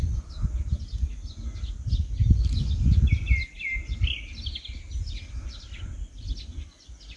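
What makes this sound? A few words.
birds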